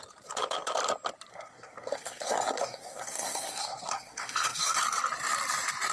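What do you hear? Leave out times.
Plastic toy vehicles being handled and set down on a concrete floor: irregular bursts of clattering, knocks, scraping and ratchet-like clicking of hard plastic parts and wheels.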